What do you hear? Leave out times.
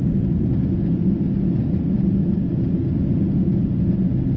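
Steady low cabin drone of a Boeing 747-8 in flight, the engines and airflow heard from a window seat inside the cabin.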